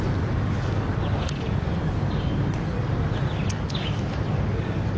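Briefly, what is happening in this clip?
Steady low wind rumble on the microphone, with a few short bird chirps and occasional sharp clicks over it.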